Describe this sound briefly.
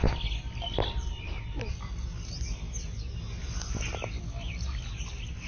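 Small birds chirping repeatedly.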